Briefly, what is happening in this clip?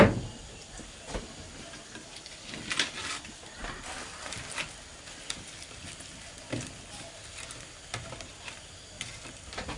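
Split firewood sticks knocking and clattering against brick and each other as they are fed into a brick wood stove's firebox, in several clusters.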